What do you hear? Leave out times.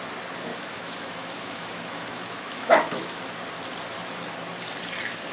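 Kitchen faucet running steadily into a stainless sink while hands rinse under the stream.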